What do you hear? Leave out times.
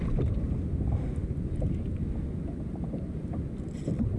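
Steady low rumble of wind on the microphone and water around a kayak.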